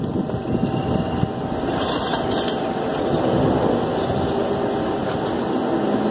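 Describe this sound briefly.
Electric arc welding on stainless steel tubing.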